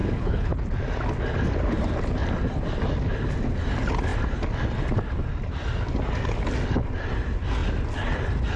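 Wind buffeting the microphone of a camera on a moving bicycle, a loud, steady low rumble.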